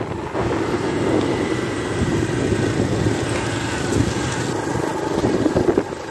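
Motorcycle engine running while riding along a dirt road, a steady rumble mixed with wind rushing over the microphone. It dips a little about five and a half seconds in.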